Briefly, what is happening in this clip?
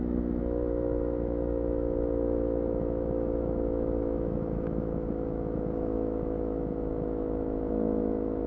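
Kawasaki Ninja 400's parallel-twin engine running through an Akrapovic full-system exhaust while riding.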